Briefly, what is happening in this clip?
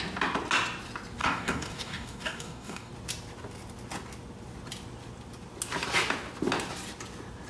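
Scattered metallic clicks, clinks and knocks of hand tools and metal parts being handled while a replacement transfer case encoder motor is worked into alignment on the transfer case.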